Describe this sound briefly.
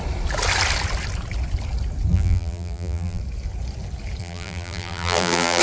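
Small waves washing up a beach of smooth round mongdol pebbles and drawing back, the pebbles rolling and clattering with each surge.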